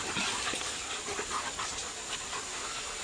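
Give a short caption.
Dogs panting as they play together.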